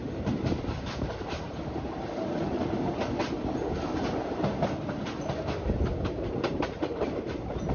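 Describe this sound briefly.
Passenger train wheels running on the rails, a continuous rumble with scattered clicks as the wheels pass over rail joints, heard from an open window of a moving third-class carriage.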